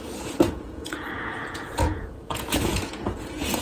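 Handling noise of skincare bottles and packaging: several light clicks and knocks, with a brief rustle in the middle.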